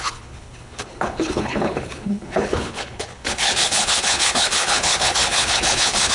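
Sandpaper rubbed by hand along the edge of a wooden box, with the grain, to round over the sharp edge; the quick, even strokes come about five a second from about three and a half seconds in. Before that, a few light knocks as the box is handled.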